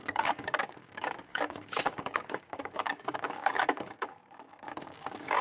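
Two Beyblade Burst spinning tops whirring and scraping across a plastic battle stadium, with many sharp clacks as they knock into each other and the walls.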